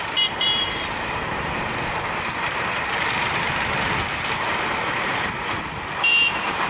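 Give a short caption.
Steady road traffic noise.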